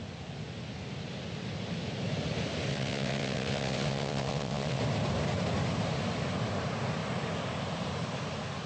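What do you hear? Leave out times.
Sea waves breaking over a pebble beach.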